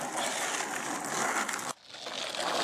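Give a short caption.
Skateboard wheels rolling on concrete and asphalt, with board pops, landings and clattering impacts, in several short stretches that cut off abruptly.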